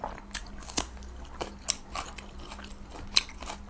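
Crunchy chewing of raw carrot: a run of sharp, crisp crunches, about three a second.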